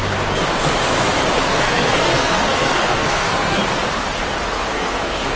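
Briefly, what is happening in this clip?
Ocean surf.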